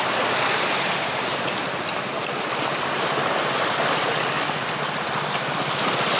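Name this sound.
ocean waves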